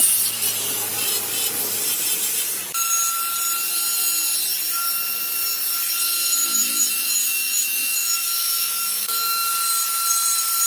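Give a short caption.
Power tools working hardwood: an angle grinder with a sanding disc rubbing across the wood.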